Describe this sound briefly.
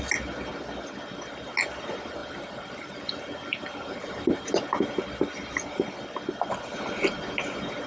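Close-up eating sounds: wet smacking and chewing of chocolate raspberry mousse cake.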